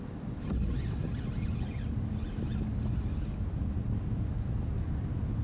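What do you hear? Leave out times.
Wind buffeting the microphone, a steady low rumble.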